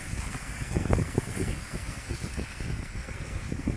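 Storm wind buffeting the microphone in irregular gusts, with a faint steady hiss of heavy rain behind it.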